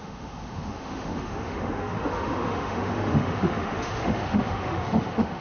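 Articulated electric tram passing at close range: its rolling noise swells as it approaches. About halfway through, a run of clacks begins as its wheels go over the rail joints.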